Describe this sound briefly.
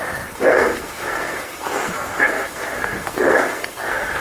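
A mountain biker breathing hard while riding.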